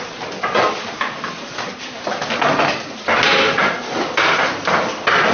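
Wooden classroom desk lids knocking and books and papers being shuffled and rustled: a run of irregular clattering knocks and rustles, busier in the second half.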